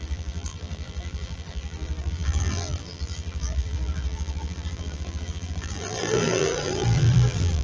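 Honda Beat scooter's single-cylinder four-stroke engine idling with a steady rapid putter, swelling louder for a second or so near the end.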